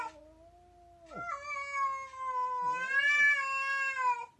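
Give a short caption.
A domestic cat yowling in anger: five long, drawn-out wails that rise and fall in pitch, joined by a lower moaning sound between them.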